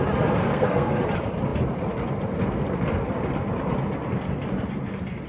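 The 125cc motorcycle engine of a homemade drum road-roller bike running under way, with tyre and road noise. The sound fades somewhat near the end.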